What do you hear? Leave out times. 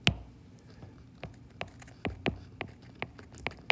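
Stylus tip tapping and clicking on a tablet screen while handwriting: about fifteen sharp, irregular ticks.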